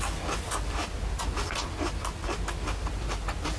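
Chewing crisp iceberg lettuce with the mouth closed: faint, irregular crunches, about three or four a second.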